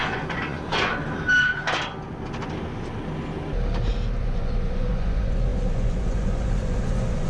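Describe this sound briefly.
Tractor engine running steadily, heard from inside the cab while the buck rake carries a water trough.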